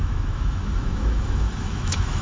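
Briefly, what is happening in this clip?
Steady low road and engine rumble of a moving car heard inside its cabin.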